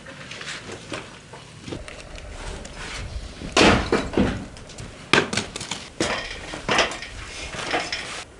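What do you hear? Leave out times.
Demolition rubble and wood being handled and dropped: irregular knocks, clatters and thuds.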